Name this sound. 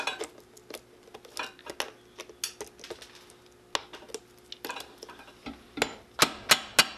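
hammer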